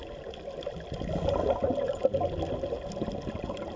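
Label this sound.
scuba bubbles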